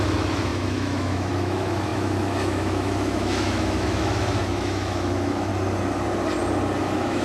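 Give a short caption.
Plasser & Theurer Dynamic Tamping Express track tamping machine working along the line.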